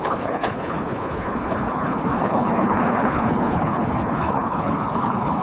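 Miniature railway locomotive moving slowly as it closes up to the carriage: a steady low running sound that grows a little louder partway through, with two light clicks about half a second in.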